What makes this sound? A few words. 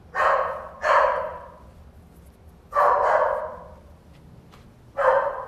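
dog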